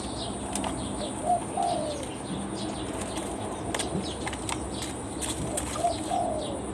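Spotted doves in a cage: a flurry of wing flaps as the courting pair tangle together, with a few soft, short downward-gliding coo notes, twice in pairs. Faint high chirps of small birds sound throughout.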